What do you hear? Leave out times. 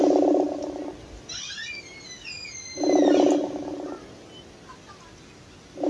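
Phone ringing faintly.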